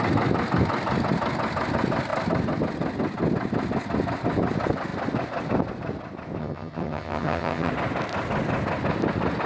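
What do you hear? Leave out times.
John Deere 730 tractor's two-cylinder engine running at idle, with a steady pulsing beat.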